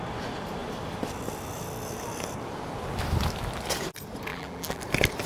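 Steady outdoor background hiss, then a few soft knocks and footsteps in the last two seconds as the handheld camera is carried through the garden.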